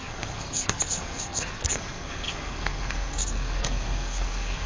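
Irregular light clicks of a laptop's pointer buttons, a cluster in the first two seconds and a few more later, over a low steady hum.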